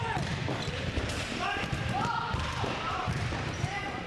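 Volleyballs being hit and bouncing on a gym floor, with people talking in the background.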